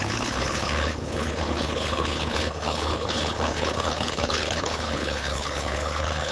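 Tractor diesel engines, a Mahindra 265 DI XP Plus's and a second tractor's, revving up about half a second in and then held at steady high revs, pulling against each other in a tug-of-war.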